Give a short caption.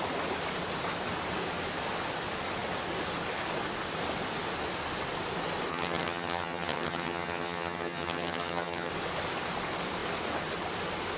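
Steady, unbroken rush of running water, like a stream.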